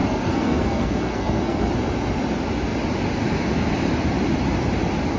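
Ocean surf washing over and around coastal rocks: a steady rushing noise with no single crash standing out.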